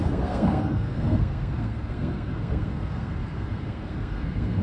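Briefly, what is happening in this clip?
Truck wash running, water spraying over a semi-truck, heard from inside the cab as a steady noise with a heavy low rumble.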